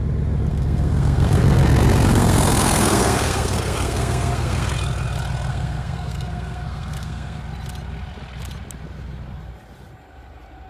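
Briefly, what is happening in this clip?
A Class 37 diesel locomotive's English Electric V12 engine passing.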